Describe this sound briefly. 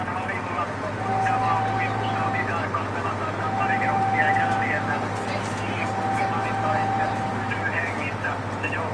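Inside a moving bus.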